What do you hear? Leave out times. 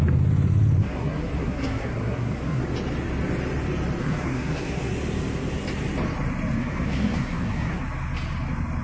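Heavy construction machinery running with a steady low rumble while a crane hoists a steel formwork panel.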